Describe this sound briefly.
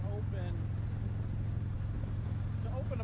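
Harley-Davidson touring motorcycle running steadily at highway speed.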